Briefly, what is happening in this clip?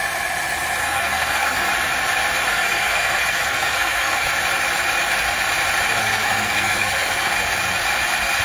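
Drummond 1 HP cast-iron shallow well pump running steadily, its electric motor giving a constant whine as it pumps water and builds pressure in the system.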